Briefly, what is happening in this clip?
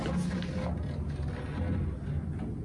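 A wooden upright-piano cabinet panel being handled and set aside.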